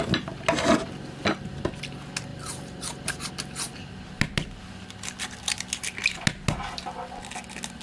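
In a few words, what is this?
tap water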